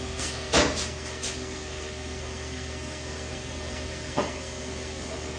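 Steady hum of kitchen equipment, with one sharp knock about half a second in and a lighter knock past the middle.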